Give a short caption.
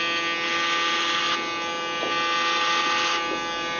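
Cordless electric hair clipper running with a steady buzz, rasping each time the blades pass through the hair as it shaves the nape and back of the head short.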